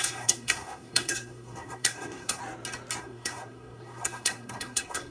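Metal wire whisk stirring gravy in a Teflon nonstick pan, its wires clicking and scraping against the pan in quick, uneven strokes about three times a second. A steady low hum runs underneath.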